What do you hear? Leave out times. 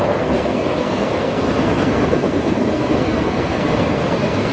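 A train rolling past on the rails, its wheels and cars making a steady, even noise.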